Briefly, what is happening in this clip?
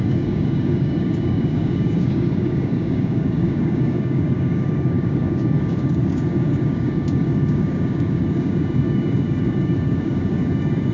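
Jet airliner cabin noise on descent for landing: a steady low rush of engines and airflow, with a few faint steady whining tones above it.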